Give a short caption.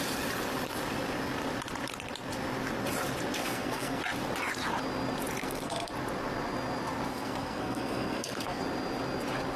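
Minced beef sizzling in a large stainless steel stockpot while a wooden spoon stirs it, with frequent scrapes and knocks of the spoon against the pot.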